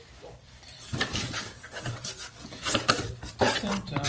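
Cardboard box being handled and opened by hand, with rustling, flap scrapes and light knocks starting about a second in.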